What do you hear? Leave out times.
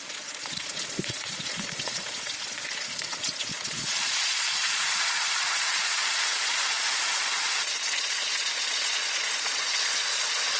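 Snake meat and vegetables sizzling as they stir-fry in a steel wok, with a metal spatula clinking and scraping against the pan.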